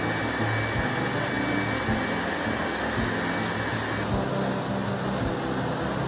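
Jet turbine engine running, a steady rushing with a high-pitched whine. The whine changes pitch abruptly about four seconds in.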